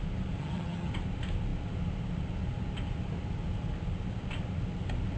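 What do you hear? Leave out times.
Hand-pushed lathe tool bit in a boring bar scraping gear teeth into a steel blank: faint irregular ticks and clicks over a steady low hum.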